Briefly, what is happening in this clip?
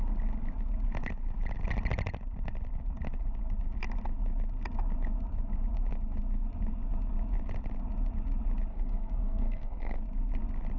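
Wind rushing over the microphone of a mountain bike riding fast downhill on a rough mountain road, with the bike rattling and knocking over rocks and bumps throughout.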